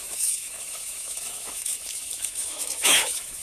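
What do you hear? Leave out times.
Water from a garden hose hissing and splashing onto the leaves of a guava tree.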